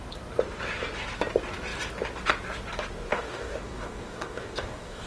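Close-miked eating sounds: chewing French fries and picking them off a plate, heard as a scatter of small clicks and crackles with soft rustles between them.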